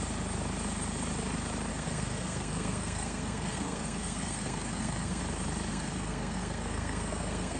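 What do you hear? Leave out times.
Airbus H145 twin-turbine helicopter running with its rotor turning.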